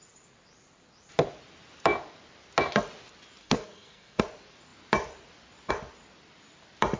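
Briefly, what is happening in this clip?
Hatchet blows on wooden logs.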